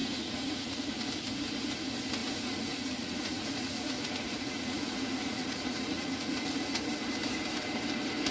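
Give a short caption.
Star Fountain ground fountain firework.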